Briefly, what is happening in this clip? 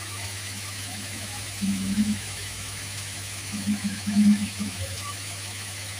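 Mixed vegetables frying in a wok, a steady sizzling hiss.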